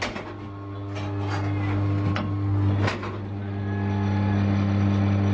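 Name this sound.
batting practice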